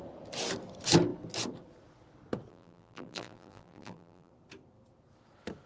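Knocks, rubs and light clicks from a hood bug deflector and its mounting hardware being handled and fitted. A quick run of knocks comes between about a half and one and a half seconds in, followed by scattered single clicks.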